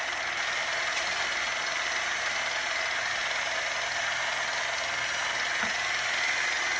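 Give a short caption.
A few knocks and clicks.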